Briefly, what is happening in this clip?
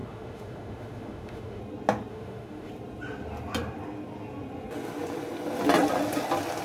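A pot of spaghetti boiling with a low, steady bubbling and a couple of light clicks.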